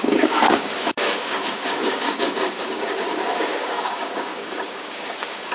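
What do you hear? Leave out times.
Steel quill-lock screw and handle being turned down on their thread into a cast-iron lathe tailstock, with faint metal rubbing and scraping.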